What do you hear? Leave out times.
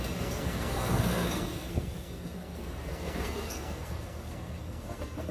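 Amtrak Pacific Surfliner bilevel passenger cars rolling past close by, a loud rumble of wheels on rail that swells and fades.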